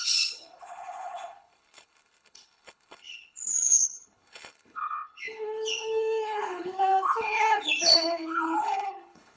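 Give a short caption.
Caged pet parrots chattering.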